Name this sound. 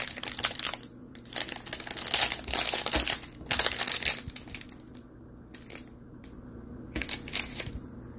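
candy wrapper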